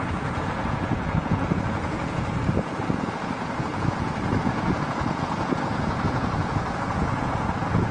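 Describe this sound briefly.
Two-wheel walking tractor's single-cylinder diesel engine running steadily under load as it pulls a levelling board through a flooded rice paddy.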